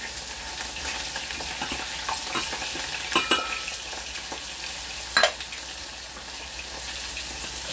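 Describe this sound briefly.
Hot cooking oil sizzling steadily as bell pepper pieces are stir-fried in a frying pan next to a pot of deep-frying oil, with a few sharp clicks of kitchen utensils.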